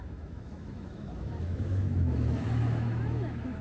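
A car driving past close by, its engine hum and tyre noise swelling to a peak about halfway through and then easing off, with people talking nearby.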